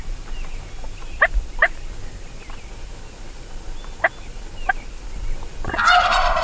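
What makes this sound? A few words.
wild turkey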